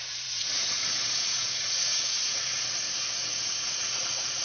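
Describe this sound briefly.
Handheld plasma cutter cutting through a stainless steel muffler shell: a loud, steady hiss of the arc and air jet.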